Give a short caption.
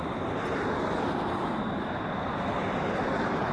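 Steady road-traffic noise.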